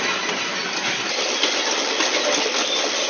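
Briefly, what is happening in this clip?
Stair-climber (stepmill) running under a climber: its rotating steps make a steady mechanical rattle with fine, rapid clicking.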